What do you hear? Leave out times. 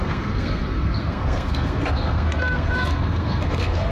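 Birds chirping over a steady low rumble.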